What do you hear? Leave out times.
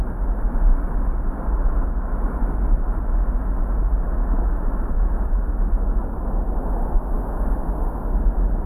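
Car driving: steady road and engine noise with a strong low rumble and no sudden events.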